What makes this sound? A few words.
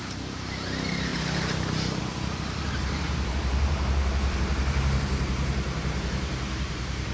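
engine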